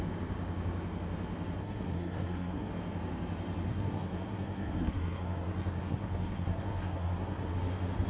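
Diesel-hauled freight train rolling past, with a steady low engine drone over the continuous rolling noise of the train.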